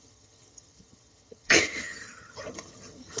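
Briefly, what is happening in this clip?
Lineolated parakeet moving inside a sock on wooden floorboards: a handful of short, sharp clicks and squeaky calls.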